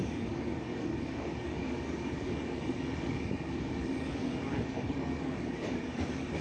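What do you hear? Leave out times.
Passenger train of LHB sleeper coaches rolling past at low speed: a steady rumble of wheels on the track, with repeated clicks as the wheels cross rail joints.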